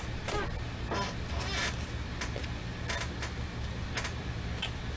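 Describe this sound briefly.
Panini football trading cards being flicked off a stack one by one, each giving a short snap or click at irregular intervals.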